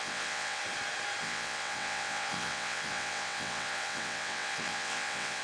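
Steady whirring of a small fan motor, an even rushing noise with a constant hum tone running through it.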